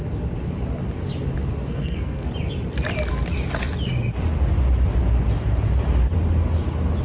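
Low rumble of distant city traffic, growing louder about halfway through, with a few short bird chirps in the middle.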